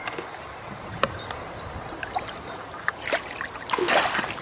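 Shallow lake water sloshing and trickling around hands as a grass carp is eased back in and released, with a few small splashes and drips.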